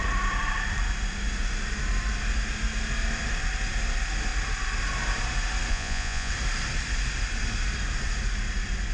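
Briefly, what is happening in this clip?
BMW E36 328is's 2.8-litre straight-six engine pulling hard at track speed, heard from inside the cabin over steady road and wind noise, its pitch rising and falling with the throttle through the corners. Brief higher-pitched squeals come and go a few times.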